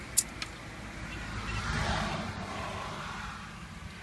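A motor vehicle going past, its noise swelling to a peak about two seconds in and then fading over a steady low traffic rumble, with a few sharp clicks in the first second.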